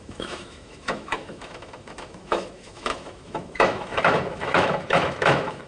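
Clicks and knocks of plastic grille parts as a twist-lock grille retaining tab is turned and worked free with a socket extension: faint taps at first, then a quick run of about five sharp clicks about three and a half seconds in.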